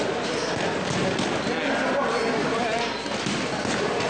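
Punches landing in a boxing gym: sharp thuds, three in quick succession about a second in and two more near the end, over a faint murmur of voices in a large room.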